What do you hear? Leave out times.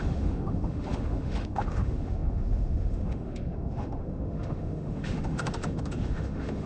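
Water lapping and trickling against a kayak hull as it glides along, in small irregular splashes and ticks over a low steady rumble.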